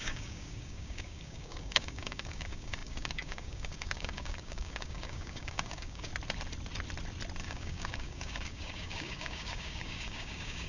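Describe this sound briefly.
Daiwa Pixy baitcasting reel cranked in two stretches, a light whirring hiss, over a steady rumble of wind on the microphone and scattered small clicks and ticks.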